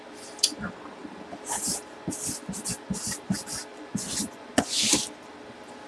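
Marker pen writing on a cardboard box: a quick run of short scratchy strokes as a name is written out, with a few light clicks.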